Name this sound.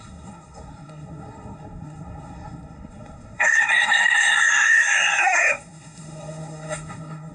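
chicken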